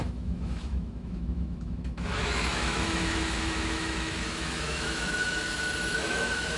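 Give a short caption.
A few clicks.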